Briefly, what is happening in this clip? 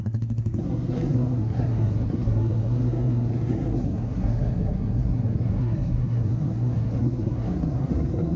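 Suzuki Vinson ATV's single-cylinder four-stroke engine running as the quad is ridden over rough ground, heard close from the rider's seat, with rattle from the bumps.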